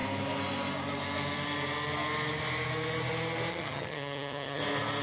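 A motor engine running steadily, its pitch drifting slightly down and up.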